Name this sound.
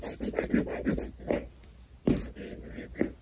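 scratch-off ticket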